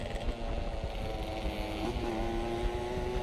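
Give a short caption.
Yamaha RX-King two-stroke single-cylinder motorcycle engine running under way, its revs climbing and falling several times as the rider accelerates and eases off.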